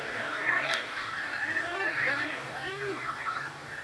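Many overlapping voices of players and spectators shouting and calling across the ground, with no clear words, and one sharp click about a second in.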